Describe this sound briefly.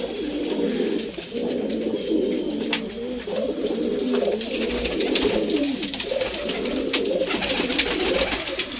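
A loft full of domestic Banarasi pigeons cooing without a break, many birds overlapping into one continuous low burble.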